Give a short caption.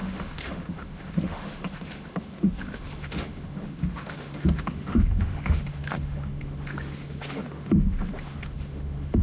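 Kayak paddling.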